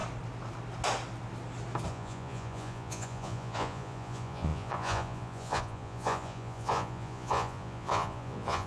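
Knife chopping food, a dozen separate strokes. The first few are slow and uneven, then about halfway through they settle into a steadier rhythm of nearly two a second.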